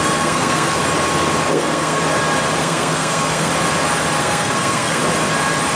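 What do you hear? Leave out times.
Hardwood sawmill headrig running: the log bandsaw and its log carriage working a hardwood log, a steady loud machinery noise with a constant high whine and a low hum.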